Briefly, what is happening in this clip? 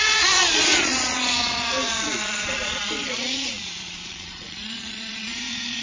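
Nitro glow engine of a Kyosho USA-1 monster truck running under throttle as the truck drives.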